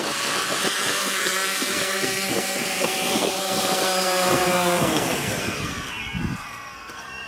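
Quadcopter drone's propellers buzzing steadily as it hovers just above the ground, then about five seconds in the pitch falls and the buzz gets quieter as it sets down and the motors slow.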